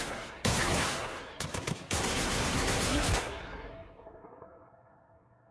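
Automatic gunfire in several long bursts, the last breaking off a little under three and a half seconds in and dying away in an echoing tail.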